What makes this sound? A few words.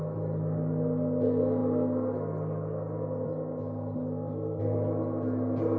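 gong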